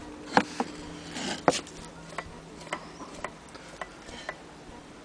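Antique sewing machine's metal mechanism clicking as it is worked by hand: a few sharp clacks in the first two seconds, then a run of lighter ticks about two a second.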